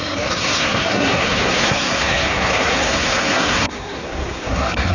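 Water rushing and splashing as mountain bike tyres plough through a shallow stream ford, with wind rumbling on the microphone. The hiss thins abruptly about three and a half seconds in.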